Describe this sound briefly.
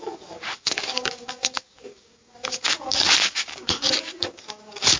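Handling noise from a phone being jostled and moved about: irregular knocks, taps and rubbing against the microphone.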